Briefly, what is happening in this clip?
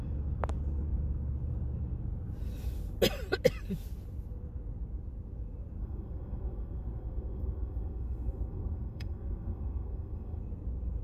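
Freight train of double-stack intermodal container cars rolling past, a steady low rumble of wheels on rail.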